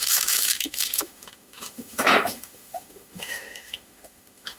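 A dog chewing a piece of cake off a paper sheet: a run of wet clicky chewing noises in the first second and a half, another loud one about two seconds in, then sparser ones as it lifts its head.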